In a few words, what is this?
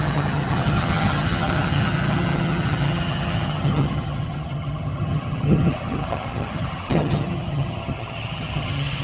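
diesel truck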